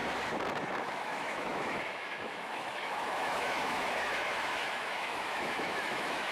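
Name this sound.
passenger train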